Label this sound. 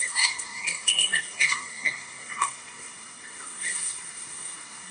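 bird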